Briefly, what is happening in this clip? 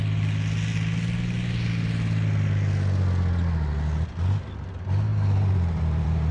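BMP-1 infantry fighting vehicle's UTD-20 six-cylinder diesel engine running under load as the tracked vehicle drives over sand, growing louder as it comes closer.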